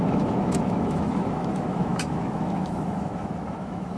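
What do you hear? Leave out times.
Truck pulling away and accelerating, heard from inside the cab.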